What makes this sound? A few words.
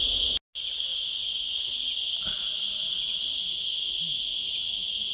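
insects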